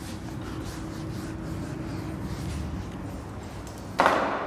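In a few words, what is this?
whiteboard eraser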